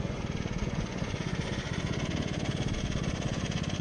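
Coleman off-road go-kart's small single-cylinder petrol engine running under throttle, growing steadily louder as the kart drives closer.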